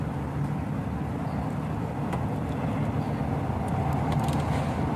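Steady low rumble of city traffic, with a few faint clicks about four and a half seconds in.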